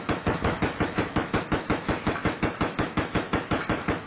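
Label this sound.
pistol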